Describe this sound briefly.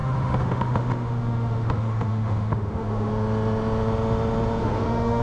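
Yamaha MT-09's three-cylinder engine, with a full aftermarket exhaust, accelerating hard from a launch.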